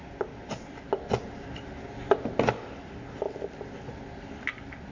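A knife chopping deep-fried duck on a plastic cutting board: about ten sharp, irregular chops, the loudest around two and a half seconds in.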